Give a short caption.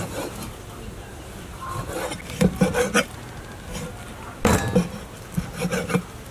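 Cleaver chopping raw beef on a chopping board: sharp knocks.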